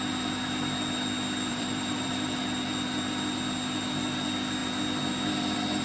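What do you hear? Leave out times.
Electric motor of a homemade magnetic water heater, spinning neodymium magnets around a copper pipe, running steadily.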